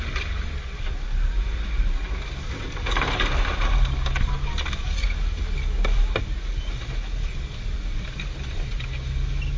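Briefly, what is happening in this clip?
A Jeep Wrangler's engine runs low and steady as it crawls over a rough off-road trail, heard from inside the cabin. Scattered knocks and a brief scrape from the body and the brush are heard along the way.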